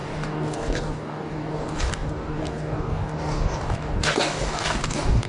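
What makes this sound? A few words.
water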